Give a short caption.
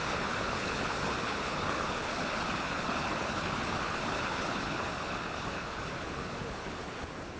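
Overflow water from a dam's spillway pouring down a rock slope into the river below: a loud, steady rush of white water.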